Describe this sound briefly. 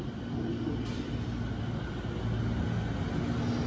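JR 209 series electric commuter train pulling out of the platform, its motors and wheels rumbling louder as it gathers speed past, over a steady hum.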